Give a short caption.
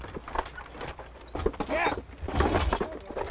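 Irregular knocks and clatter of firewood logs being chopped and handled.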